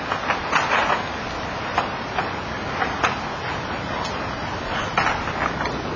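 RipStick caster board's wheels rolling on concrete as the rider weaves it side to side: a steady rolling noise with scattered sharp clicks.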